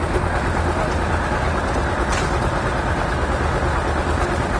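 Vintage John Deere two-cylinder tractor running steadily on its belt pulley, driving an antique flat-belt wood planer; the engine's low rumble mixes with the steady whir of the long flat belt and the planer's spinning cutter head.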